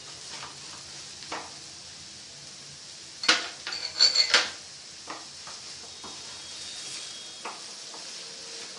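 Grated carrot frying in ghee with a steady faint sizzle while a wooden spatula scrapes and taps in the pan, stirring in sugar. About three and a half seconds in, a quick cluster of sharp ringing clinks, the loudest sound, as the emptied cup is set down among the bowls on the plate.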